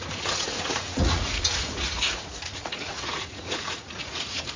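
Disposable plastic plates crinkling and plastic spoons clicking and scraping against them while people eat, in scattered small clicks and crackles, with a dull bump about a second in.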